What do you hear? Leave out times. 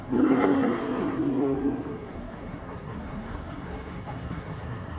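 Union Pacific Big Boy 4014 steam locomotive sounding its whistle as it passes at speed.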